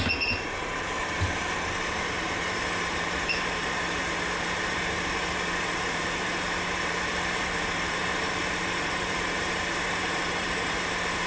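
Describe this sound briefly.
Hot air rework station blowing steadily over the flux-covered L1 bridge pads of a Socket A CPU, reflowing the solder.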